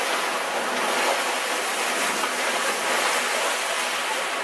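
Steady rush of sea water along the catamaran's hulls as it moves through open sea.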